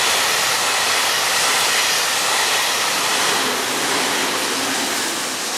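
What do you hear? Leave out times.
Long container freight train passing through at speed: a steady, loud rumble and rattle of wagons running over the rails.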